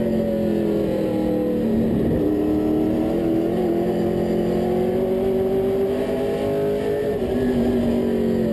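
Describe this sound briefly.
Limited Late Model stock car's V8 engine at racing speed, heard from inside the cockpit.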